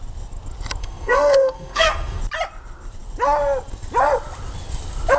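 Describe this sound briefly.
A pack of beagles baying in full cry on a rabbit's scent trail: many overlapping bawls and short barks.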